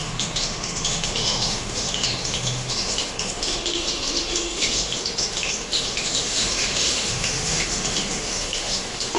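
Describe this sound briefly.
Cornflour-battered prawns deep-frying in hot oil in an iron kadai: a steady, dense crackling sizzle.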